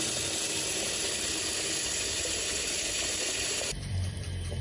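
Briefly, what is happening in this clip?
Tap water running steadily, pouring onto embroidered fabric stretched in a wooden hoop.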